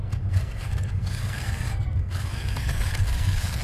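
Small 3.7-volt battery-powered RC monster truck driving over sand: its little electric motor and gears whir while the tyres scrape through the sand, over a steady low rumble.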